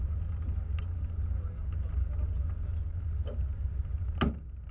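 Cessna 150's four-cylinder engine idling, a steady low drone heard from inside the cabin. A single sharp knock about four and a half seconds in.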